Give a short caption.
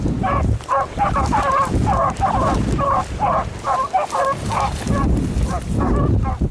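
Beagles baying while trailing a rabbit.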